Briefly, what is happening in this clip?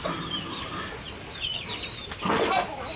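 Chickens clucking and calling, with many short falling peeps and a few longer calls, over scattered sharp knocks.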